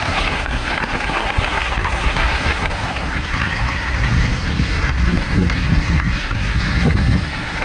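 Wind buffeting the camera's microphone while on the move: a steady rushing with gusty low rumbles and faint scattered ticks.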